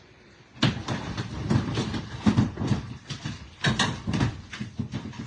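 Live carp thrashing in a plastic tub: a rapid, irregular run of thumps and splashes against the tub walls, starting about half a second in.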